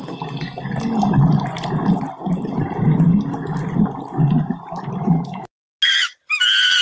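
A low, wavering drone with sliding, moaning tones that cuts off about five and a half seconds in. Four short, high-pitched animal calls follow in quick succession, each about half a second long.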